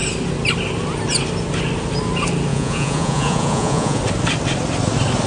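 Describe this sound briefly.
Birds chirping.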